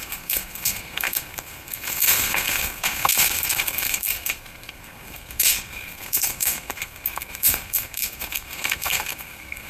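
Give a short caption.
Dry sticks and twigs being snapped by hand: irregular sharp cracks, with rustling of twigs and leaves between them.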